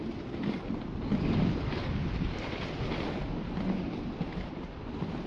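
Inline skate wheels rolling over paving slabs: a steady low rumble with a few faint clicks, and some wind on the microphone.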